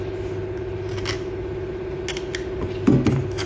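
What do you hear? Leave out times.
A hot soldering-iron tip scrapes and smooths melted plastic over stainless-steel mesh on a plastic car trim panel, making faint scattered scratches and clicks over a steady electrical hum.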